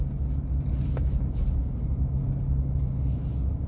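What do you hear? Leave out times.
Ford Wildtrak pickup being driven: a steady low engine and road rumble, with scattered light knocks from the road or body.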